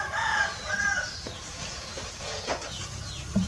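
A rooster crowing once, a call of about a second near the start, followed by a few faint soft knocks.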